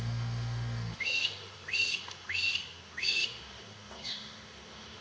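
A low steady hum cuts off about a second in. Then a bird calls four times in quick rising notes, followed by two short falling notes.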